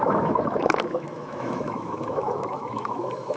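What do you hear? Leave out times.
Scuba diver breathing underwater through a regulator.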